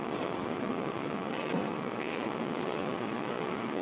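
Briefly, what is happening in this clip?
Kanto Railway KiHa 2200-series diesel railcar heard from inside the passenger cabin while running on the line: a steady rumble of the engine and wheels on the rails.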